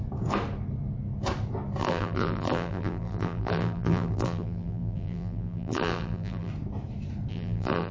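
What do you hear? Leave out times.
Kitchen knife chopping shredded cabbage on a cutting board.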